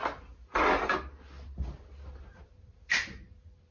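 A plastic milk crate loaded with wooden dowels, wood strips and 3D-printed parts set down on carpet, the loose wood clattering inside it about a second in. Near the end comes a single sharp finger snap.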